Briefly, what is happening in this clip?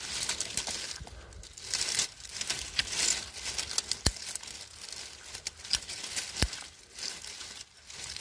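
Dry twigs, vines and leaves rustling and crackling as they are handled and clipped with pruning shears.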